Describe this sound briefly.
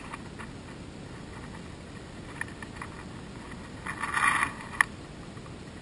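Dry hay rustling in two short bursts as a rabbit noses and pulls at it.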